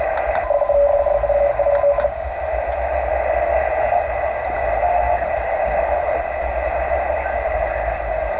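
Hiss and band noise from an HF transceiver's speaker as it is tuned across a quiet amateur band, with a faint steady high whistle. About half a second in, a steady lower tone sounds for about a second and a half.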